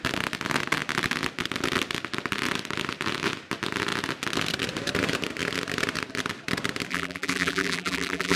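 A string of firecrackers going off in a rapid, unbroken run of sharp bangs.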